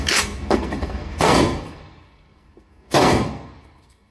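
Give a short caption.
Sharp 12-gauge shotgun reports and metallic clacks of the action in an indoor range.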